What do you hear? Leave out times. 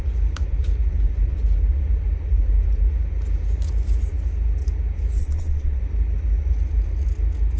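Small scissors snipping through a strip of paper in a few separate cuts.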